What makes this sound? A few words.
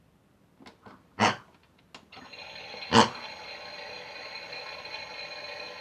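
toy washing machine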